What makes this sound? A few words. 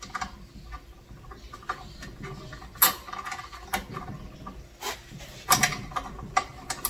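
ratcheting wrench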